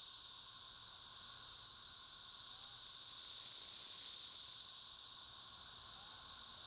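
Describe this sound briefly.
Chorus of thousands of 13-year periodical cicadas.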